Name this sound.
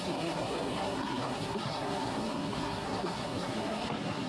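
steam train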